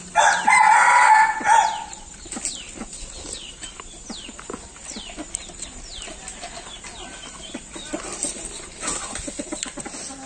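A rooster crows once, about half a second in, a loud call of about a second and a half. Small birds chirp with short falling calls throughout.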